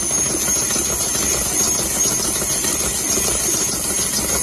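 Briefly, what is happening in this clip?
KitchenAid stand mixer running steadily on medium speed, its wire balloon whisk beating egg whites in the steel bowl.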